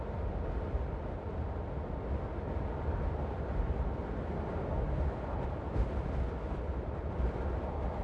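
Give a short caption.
Car driving along at a steady speed: a continuous rumble of tyres and engine with a rushing noise over it, heaviest in the low end and without a break.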